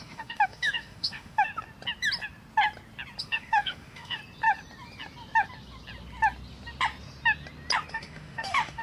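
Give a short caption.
Eurasian coot calls.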